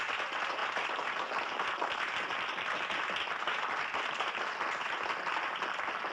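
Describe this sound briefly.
Audience applauding, a dense, steady clapping.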